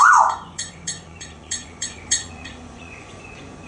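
African grey parrot whistling a siren-like swoop that rises and falls twice, then making a run of sharp clicks, about two or three a second, that stops near three seconds in.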